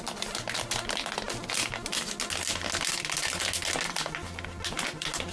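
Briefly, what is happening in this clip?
Clear plastic bag crinkling and crackling in the hands while a small item is taken out of it, a quick irregular run of small crackles.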